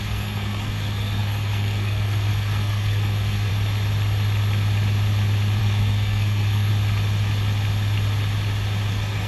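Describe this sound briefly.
Cockpit noise of a CASA NC-212-200 Aviocar in level flight: its twin Garrett TPE331 turboprops and propellers give a steady low drone over a constant hiss.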